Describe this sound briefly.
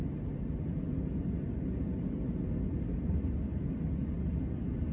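Airbus A321-200's twin jet engines heard from inside the cabin.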